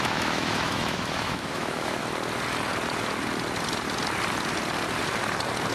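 Piston aircraft engine and propeller running steadily.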